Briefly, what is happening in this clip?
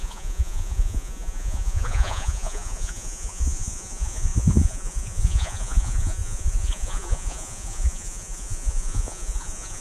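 Kayak on a calm river: small splashes, drips and water lapping against the hull come and go, with an occasional low thump and a steady high hiss.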